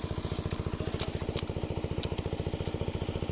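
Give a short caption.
A small engine running steadily with an even, fast chugging beat, with a few faint clicks over it.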